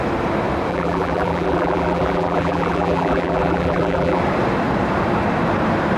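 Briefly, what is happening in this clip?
Jet airliner engines running.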